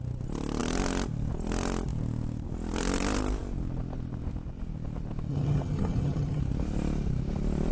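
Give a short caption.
2009 KTM 450 dirt bike's single-cylinder four-stroke engine running under load off-road, revving up and down as the throttle is worked. The engine sound is mixed with heavy rumble and clatter.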